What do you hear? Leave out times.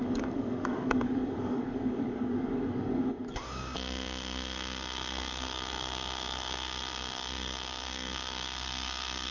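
AC TIG welding arc on aluminum plate.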